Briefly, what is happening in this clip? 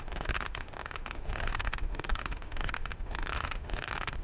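White cane tip sweeping back and forth across an asphalt street: a gritty scraping over the rough stones.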